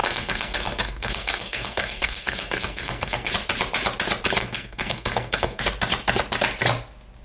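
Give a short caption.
A deck of oracle cards being shuffled by hand.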